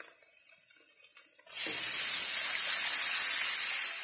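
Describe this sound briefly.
Pork, garlic and onion sizzling in a hot wok.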